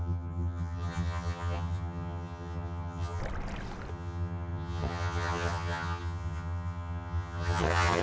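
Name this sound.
lake waves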